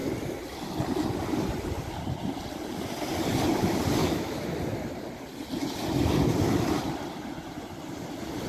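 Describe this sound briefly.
Small sea waves breaking and washing up a sandy beach.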